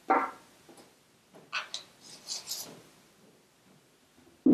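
Handling sounds of a cordless rotary tool and its plastic nose cap: a short squeak just after the start, faint rubbing and clicks in the middle, then a sharp knock near the end as the tool is set down on the workbench.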